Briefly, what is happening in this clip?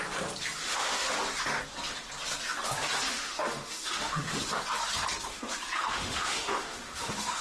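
Water sloshing and splashing continuously, with irregular surges, as a caver wades and crawls through a flooded cave passage.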